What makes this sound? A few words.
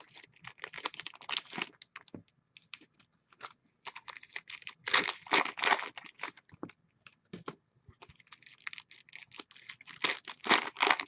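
card pack wrapper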